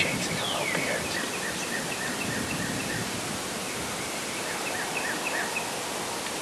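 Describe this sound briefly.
Wild turkey calling.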